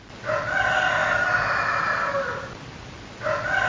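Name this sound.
rooster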